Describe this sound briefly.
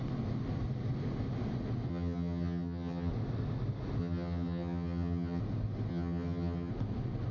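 Steady cockpit noise of a MiG-29 in flight: its twin turbofan engines and the rushing airflow make a loud, constant low drone with a hiss above it.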